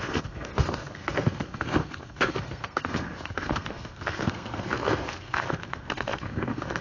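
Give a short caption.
Footsteps in snow, a steady run of short crunches from people walking on a snow-covered trail.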